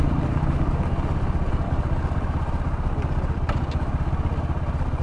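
Small motorcycle engine running steadily while the bike rides along, its low pulsing even throughout, with a sharp click about three seconds in.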